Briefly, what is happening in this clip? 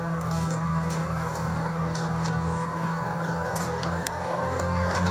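NZR Tr-class diesel shunting locomotive running as it moves slowly along the track, with a steady engine note.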